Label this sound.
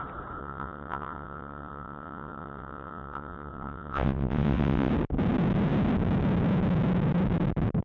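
river rapids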